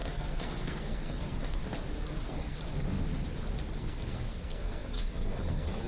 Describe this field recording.
From the station platform, Went export